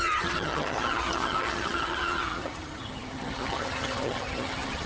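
A flock of birds calling in quick, repeated short falling squawks, thinning out after about two and a half seconds. Under it runs a low steady tone that steps down in pitch about three seconds in.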